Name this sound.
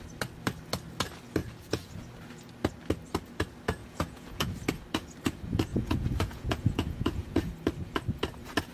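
digging tool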